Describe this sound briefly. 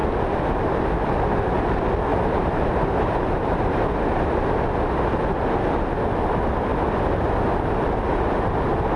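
Steady road and wind noise from a vehicle travelling at highway speed: a constant even rush with no changes or separate events.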